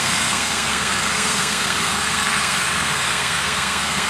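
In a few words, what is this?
tractor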